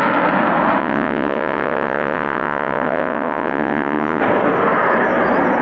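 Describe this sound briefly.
Twin J79 turbojets of an F-4EJ Kai Phantom II at takeoff.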